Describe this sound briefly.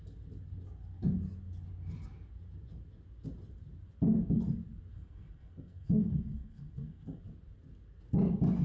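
Wooden hammer shafts of a Steinway grand piano action being flexed up and down by hand to work their tight flange hinges loose.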